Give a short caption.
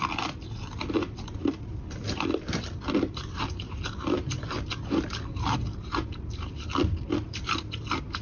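Crushed ice being bitten and chewed: a continuous run of irregular crunches and crackles.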